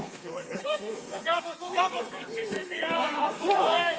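Several voices shouting and calling across an outdoor football pitch, distant and indistinct. There is a single sharp knock right at the start.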